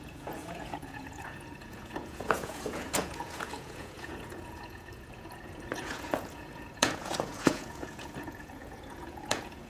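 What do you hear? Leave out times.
Magazines and papers being pulled from under a bed and handled: scattered light knocks, clicks and rustles over quiet room tone, coming in small clusters.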